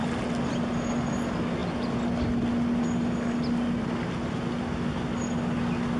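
Steady low drone of a ship's engine, holding one even pitch, over a wash of wind and water noise.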